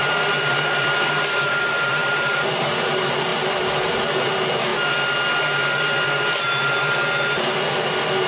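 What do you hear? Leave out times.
Electric leaf blower, rigged as a fume extractor through pipe and dryer hose, running steadily on suction: a rush of air with a high motor whine over it, which fades and returns a few times.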